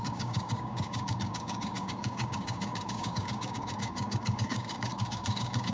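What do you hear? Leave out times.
Chef's knife finely chopping red onion on a wooden cutting board in rapid, even strokes over a steady hum.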